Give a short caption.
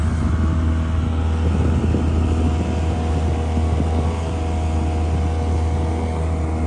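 Honda 8 hp four-stroke outboard running steadily at speed, pushing an inflatable boat, with water rushing in the wake and wind on the microphone.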